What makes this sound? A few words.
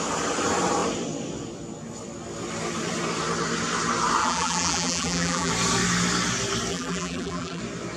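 vehicle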